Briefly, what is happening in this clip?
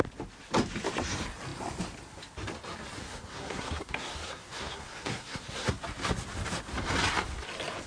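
Large ProMaster van headliner panel being worked up into place overhead: irregular scraping, rubbing and short knocks as the panel is pushed and slid against the roof framing and trim.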